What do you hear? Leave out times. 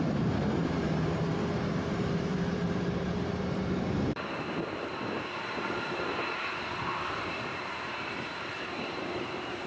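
Twin-engine Airbus A330 jet climbing away after takeoff, a dense engine rumble.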